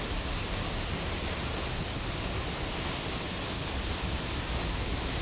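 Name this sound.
waterfall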